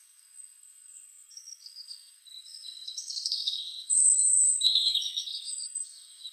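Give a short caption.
Small garden birds singing and calling: a run of high chirps, short trills and quick sweeping notes that come and go throughout.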